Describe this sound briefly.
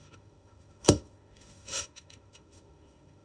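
Light ticks and clicks of a plastic motorcycle scale model on a cutting mat.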